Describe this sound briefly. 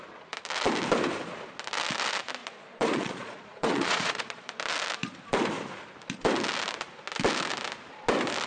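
Startrade Showbox L5 firework compound firing.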